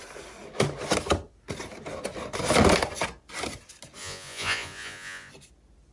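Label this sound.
paper packaging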